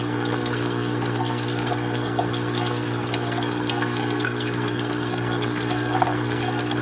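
Aquarium filter running: water trickling and splashing steadily over a steady low electrical hum.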